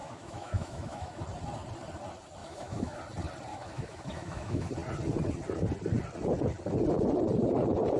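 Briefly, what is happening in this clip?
Wind buffeting the microphone.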